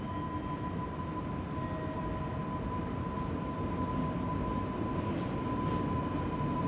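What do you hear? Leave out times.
EH500 electric locomotive hauling a container freight train over the points, its rumble growing steadily louder as it approaches.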